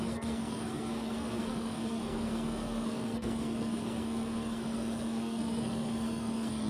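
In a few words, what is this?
machine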